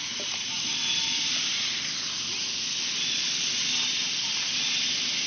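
Steady outdoor ambience: an even, high-pitched hiss, with faint, indistinct voices in the background.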